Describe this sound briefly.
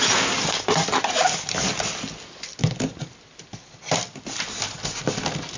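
Folding pocket knife slitting packing tape along the seams of a cardboard box: irregular scraping, rasping strokes with the tape and cardboard rustling, and a few sharp clicks.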